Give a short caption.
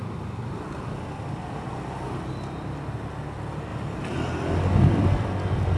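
Motorcycle riding through street traffic.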